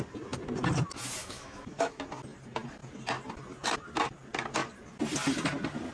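Irregular clicks and knocks of hard plastic kitchen organizers being handled and slid in and out: first a stacking egg drawer in a fridge, then a pull-out spice rack.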